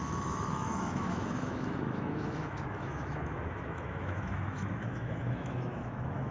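Steady city road traffic: a low rumble of cars running along the street.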